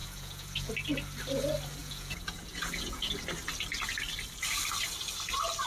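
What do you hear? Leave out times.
Marinated fish pieces sizzling as they go into hot mustard oil in an iron wok.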